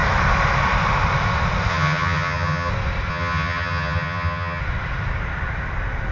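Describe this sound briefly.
A Boeing 787-8's GE GEnx-1B64 turbofans spooling up to takeoff thrust.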